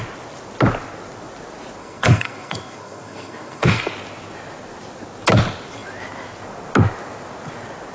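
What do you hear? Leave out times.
Axes chopping into standing pine trunks.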